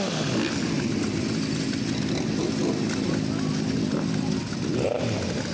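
Old Ducati motorcycle engine running: the pitch drops right after a rev, holds steady at low revs, then rises and falls again with a throttle blip about four and a half seconds in as the bike pulls away.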